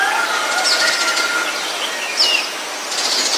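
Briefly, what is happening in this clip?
Outdoor nature ambience: birds giving many short chirps over a steady background hiss.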